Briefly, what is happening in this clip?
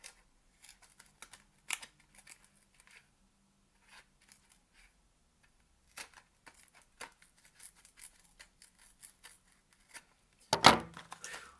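A small paperboard pod box being cut and torn open with a kitchen knife: scattered scratches, slicing strokes and paper rustling.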